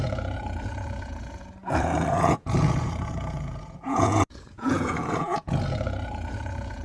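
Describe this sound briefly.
Tiger roaring over and over.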